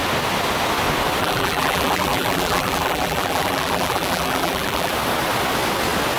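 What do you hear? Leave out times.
Steady rushing water, an even unbroken wash of noise with no surges or pauses.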